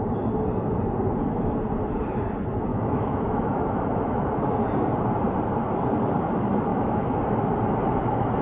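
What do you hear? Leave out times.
Electric commuter train approaching through a railway tunnel toward the platform: a continuous rumble from the tunnel mouth that grows gradually louder.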